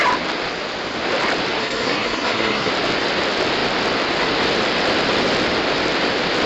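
Steady noise of a large arena crowd, an even hiss-like wash with no distinct events, heard through an old television broadcast's narrow sound.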